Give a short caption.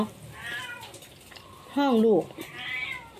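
Domestic cat meowing a few times in loud, falling calls: a mother cat calling for her kittens.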